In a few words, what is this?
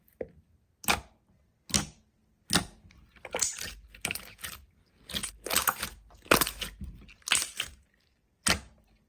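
slime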